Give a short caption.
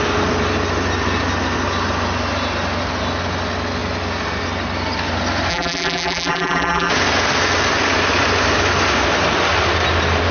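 Kubota DR472 combine harvester's diesel engine running under load with a steady low hum.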